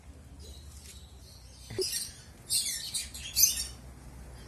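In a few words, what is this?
birds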